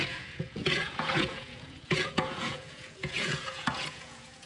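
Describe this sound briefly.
Long-handled metal spatula scraping and stirring biryani rice in a large aluminium pot, in repeated strokes that come in irregular bursts.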